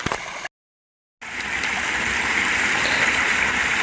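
Small forest stream splashing over a little cascade: a steady rush of water that swells slightly. Just under a second in there is a brief gap of dead silence, after which the water sound comes in louder.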